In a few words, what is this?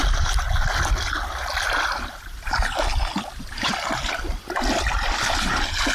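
dog splashing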